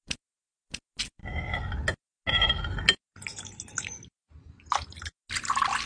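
Short food-prep sounds cut one after another: a few light clicks, then several bursts of liquid pouring and dripping. About five and a half seconds in, liquid is poured over ice into a glass.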